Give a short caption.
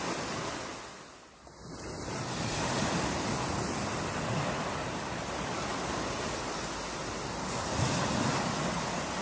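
Ocean waves breaking and washing in, with wind buffeting the microphone.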